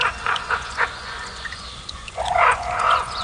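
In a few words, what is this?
animal calls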